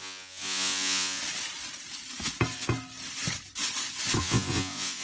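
Rustling, crinkling handling noise with several sharp knocks and clatters, a few of them ringing briefly.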